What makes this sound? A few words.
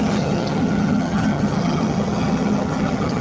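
motorboat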